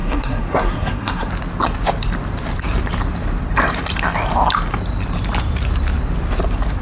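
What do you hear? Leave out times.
A person biting and chewing peeled rambutan fruit: irregular short clicks of the mouth.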